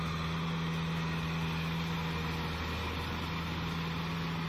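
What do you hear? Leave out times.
Kubota M6040SU tractor's diesel engine running steadily under load as it drags a rotary tiller through flooded paddy mud.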